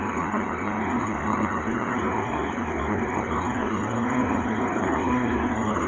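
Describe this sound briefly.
Diesel engine of a heavy road-construction machine running steadily.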